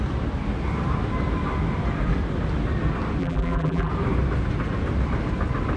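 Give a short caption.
Train running with a steady low rumble.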